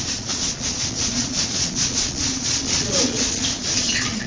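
Hands scrubbing a small dog's wet, shampooed fur in a bathtub: a rhythmic rubbing at about four or five strokes a second, with a knock near the end.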